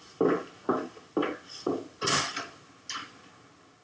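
Footsteps of a woman walking away, about two steps a second, growing fainter near the end.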